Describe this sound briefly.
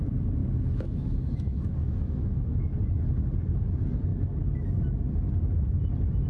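Car driving along: a steady low rumble of engine and road noise heard inside the cabin.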